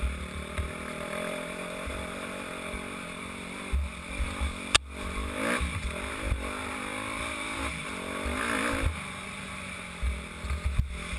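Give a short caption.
Dirt bike engine revving up and down as it is ridden over a rough trail, heard from the rider's helmet, with heavy low rumble and a few sharp knocks from the bumps.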